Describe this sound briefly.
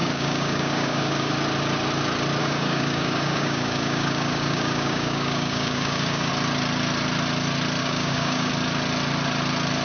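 Small engine of a wooden boat running steadily.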